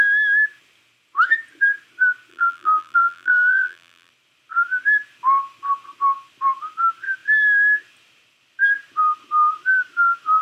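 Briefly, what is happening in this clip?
A tune whistled by a person, with no accompaniment, in four phrases of short notes, some swooping up into the note.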